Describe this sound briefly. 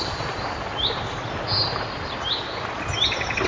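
Songbirds chirping and trilling over a steady background hiss.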